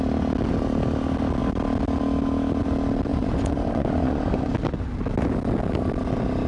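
Sinnis Terrain 125 motorcycle with a stainless Torro exhaust running steadily on the road, its engine note dropping away briefly about five seconds in before picking up again.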